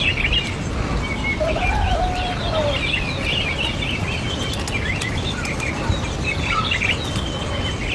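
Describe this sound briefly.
Birds chirping and calling: a steady run of many short, high chirps.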